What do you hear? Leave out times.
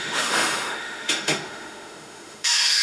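Old Craftsman lathe running steadily while a boring bar cuts inside a cast iron backplate, the motor giving a constant hum.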